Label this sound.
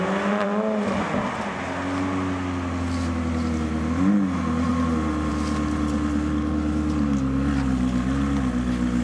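car engine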